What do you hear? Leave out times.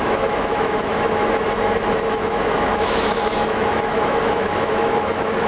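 Electric locomotive pulling a train slowly into a station.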